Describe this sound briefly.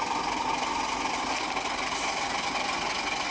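Heavy log-laden diesel trucks driving past on a dirt road, their engines running under load.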